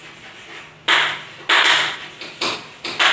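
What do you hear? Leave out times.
Chalk writing on a chalkboard: a series of short, scratchy strokes and taps at an uneven pace as words are written.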